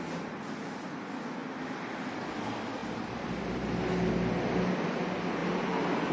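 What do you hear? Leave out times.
Road traffic noise.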